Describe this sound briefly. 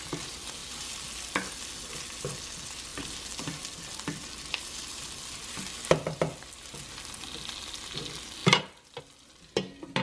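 Diced green pepper and onion sizzling in olive oil in a skillet while a spoon stirs them, clinking and scraping against the pan.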